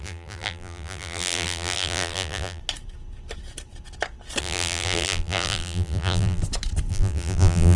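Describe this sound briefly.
A paper US dollar bill being folded and creased by hand: crisp crackling and crinkling of the banknote as fingers work and press the folds. It comes in bouts.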